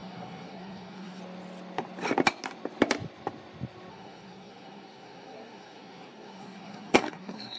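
Wooden boards and hand tools knocking against a wooden frame as they are handled and set down: a cluster of knocks about two to three seconds in and one sharp knock near the end, over a steady low hum.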